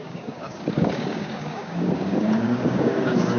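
An engine running nearby, a steady low hum that comes in about halfway through, over faint background voices.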